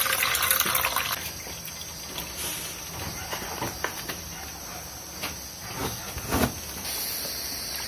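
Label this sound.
pouring liquid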